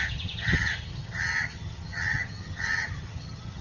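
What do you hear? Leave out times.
Crows cawing.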